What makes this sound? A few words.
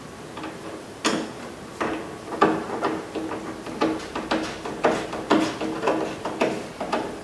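ratchet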